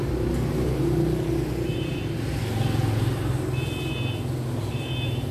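Motorbikes running past on a town street, with a steady low engine hum that swells as they pass. Three short high beeps come in, about one and a half, three and a half and four and a half seconds in.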